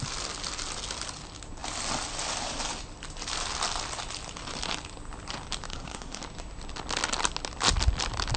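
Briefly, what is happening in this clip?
Clear plastic bags rustling and crinkling irregularly as bagged squishy toys are picked up and handled.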